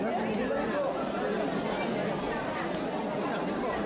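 Many overlapping voices: a room full of students chattering at once, with no single clear speaker.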